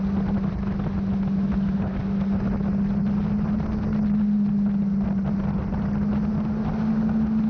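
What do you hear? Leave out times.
Motorcycle engine running at steady highway speed under loud wind noise on the microphone.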